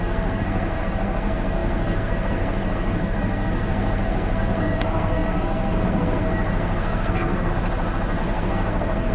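News helicopter's engine and rotor drone picked up by the reporter's open microphone in the cabin: a steady drone with a rapid, even pulsing. It cuts off abruptly just before the end.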